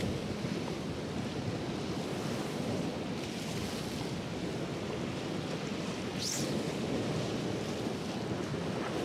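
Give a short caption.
Sea waves breaking and washing, with wind rumbling on the microphone.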